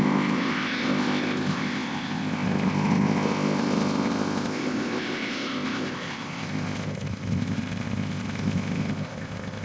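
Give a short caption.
Small kart engine on a motorized tricycle running under way, its pitch rising and falling as the throttle is repeatedly opened and eased.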